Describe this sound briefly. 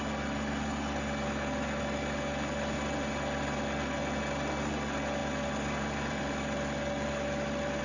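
The diesel engine of a 2007 Kubota L3430 hydrostatic compact tractor loader backhoe runs steadily while the tractor drives.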